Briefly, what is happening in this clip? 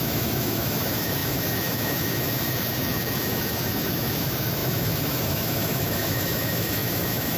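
Steady, unbroken noise of a Mil Mi-8 helicopter's twin turboshaft engines and main rotor at the hover, heard close up from a camera mounted on its fuselage.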